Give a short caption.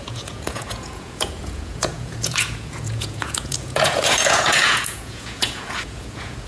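Small plastic slime containers handled and opened by hand: scattered sharp clicks and taps of the plastic lids and cases.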